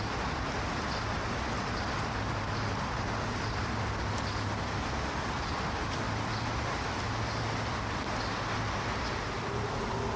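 Steady traffic rumble with a low hum from the bridges over the river. Near the end it grows louder as a train crosses the elevated railway bridge.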